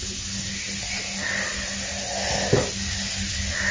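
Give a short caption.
Glittery slime being squished and stretched by hand.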